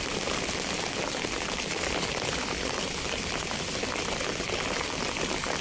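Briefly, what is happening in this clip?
Rain falling, a steady hiss sprinkled with many small drop hits.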